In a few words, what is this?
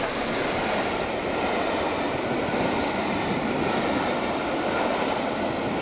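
steam train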